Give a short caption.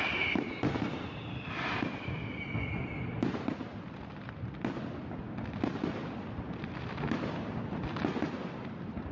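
Aerial fireworks display.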